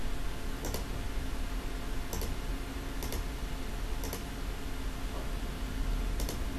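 About five faint, separate clicks of a computer mouse, spaced irregularly, over a low steady electrical hum.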